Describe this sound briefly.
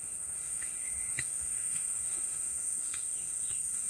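Steady high-pitched drone of insects in forest.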